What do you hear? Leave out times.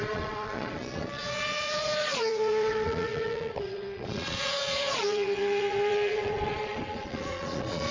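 Road-racing motorcycles passing at full speed one after another, about a dozen times. Each engine note rises slightly as the bike approaches and drops sharply in pitch as it goes by.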